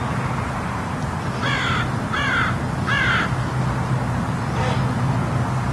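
A crow caws three times in quick succession, about a second in, over a steady low background hum.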